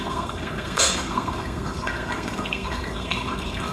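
A person chewing a snack: a sharp click about a second in, then faint, scattered wet mouth sounds.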